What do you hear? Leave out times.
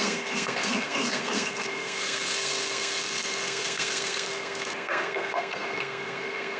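Stone roller of an ammi grinding stone rolled back and forth over dry red chillies and roasted horse gram on the stone slab: quick gritty scraping strokes as the chillies and gram are crushed.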